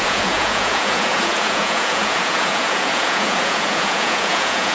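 Steady rushing of a creek's flowing water, close to the microphone.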